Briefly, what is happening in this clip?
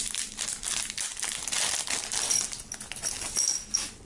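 Clear plastic packaging bag crinkling and rustling in the hands as it is opened and pulled off a ball-chain dog tag necklace.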